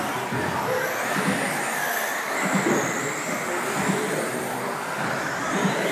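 Radio-controlled off-road buggies racing: several motors whine, rising and falling in pitch as the cars accelerate and slow around the track.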